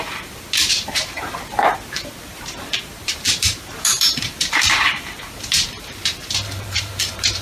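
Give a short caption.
Scattered light clicks, taps and clinks at irregular spacing, from a puppy moving about on a tiled floor and nosing treats in a small bowl.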